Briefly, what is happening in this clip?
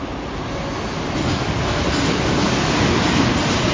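JR West 323 series electric train pulling away from the platform: its motor whine rises steadily in pitch as it accelerates, over rumble and a running clatter of wheels over rail joints.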